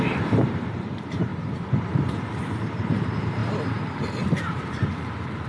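Tour vehicle in motion: a steady low engine and road rumble with scattered small knocks and rattles.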